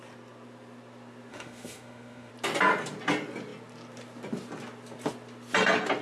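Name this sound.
pouring liquid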